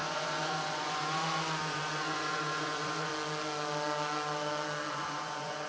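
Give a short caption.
Hexacopter drone with U7 motors and 18-inch propellers in flight.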